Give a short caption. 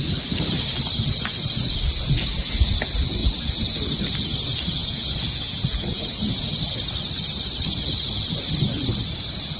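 A steady, faint chorus of chirping night insects in two high, even bands, with scattered sharp pops and crackles from burning firewood.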